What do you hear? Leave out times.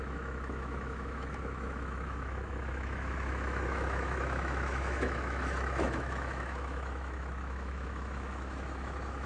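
Cummins 5.9 inline-six turbodiesel in a Ford F800 truck idling steadily, a constant low diesel hum.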